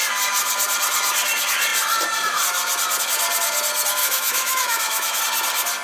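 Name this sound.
scrubbing brush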